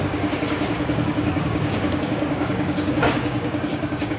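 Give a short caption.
A steady, rapidly pulsing engine drone, like an engine idling, runs throughout.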